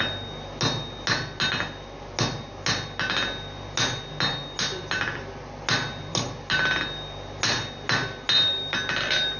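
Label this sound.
hammer on anvil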